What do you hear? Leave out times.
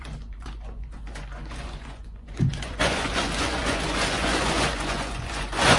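Clear plastic produce bag of apples crinkling and rustling as it is handled.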